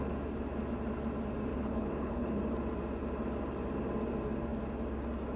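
Steady drone of a Diamond DA40's engine and propeller at approach power on final, heard from inside the cockpit.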